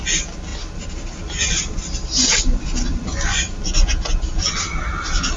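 Pencil writing on paper: quiet, irregular scratching strokes as an equation is written out by hand.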